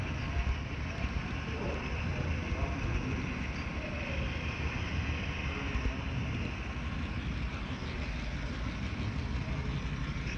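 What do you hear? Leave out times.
HO-scale model train rolling on track, heard from a camera riding on one of its cars.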